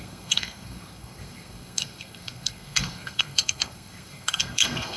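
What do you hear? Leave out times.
Irregular sharp metal clicks and taps of a ring spanner on the brake lever's pivot nut of a motorcycle front brake master cylinder.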